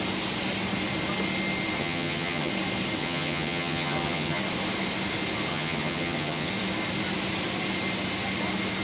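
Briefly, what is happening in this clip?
Steady airliner cabin noise.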